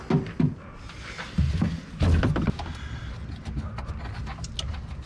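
Handling knocks and thunks at the mail truck's engine bay as the air filter change begins, with several sharp knocks, the loudest about two seconds in, followed by lighter clicks.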